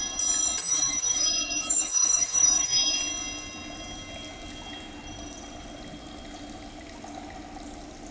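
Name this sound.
altar bell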